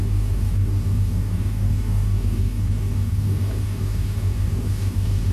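Steady low hum with nothing else distinct over it: the room tone of a small office recording.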